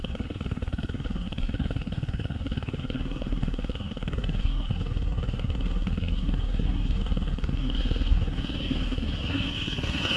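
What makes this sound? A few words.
motorcycle engine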